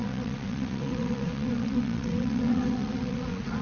A canter round the adventure golf course ... Alnwick Gardens ... lavalier mics clipped to baseball cap ... background noise ... voices ...